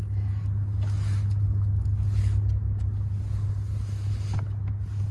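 Engine running at a steady speed, a constant low drone, with a few brief washes of hiss over it.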